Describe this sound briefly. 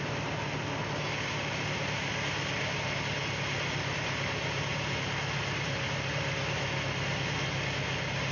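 Band sawmill running steadily and sawing albasia wood, with a constant low machine hum.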